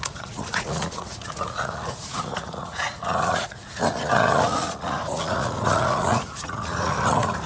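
Red Boston terrier puppies play-growling as they tug against each other on a ring toy, the growling getting louder and more continuous from about three seconds in.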